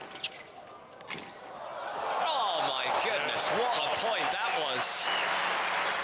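Tennis ball struck and bouncing, a few sharp hits in the first second and a half. Then a stadium crowd breaks into loud cheering and shouting from about two seconds in and keeps it up.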